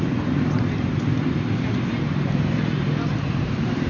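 Indistinct outdoor chatter of players' voices over a steady low rumble.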